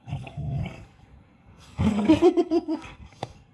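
A dog giving two gruff, growly vocal calls: a shorter one about half a second in, then a longer, louder one with a wavering pitch.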